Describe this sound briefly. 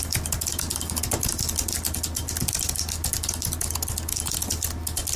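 Fast typing on the Razer Blade Pro's ultra-low-profile mechanical keyboard: a dense, unbroken stream of stiff key clicks with a crispy, sizzling sound.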